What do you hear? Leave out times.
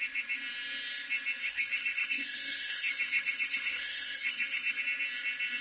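Steady low hum of a clustered honey bee swarm under a steady high insect-like hiss.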